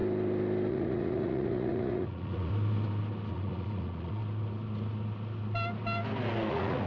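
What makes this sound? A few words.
car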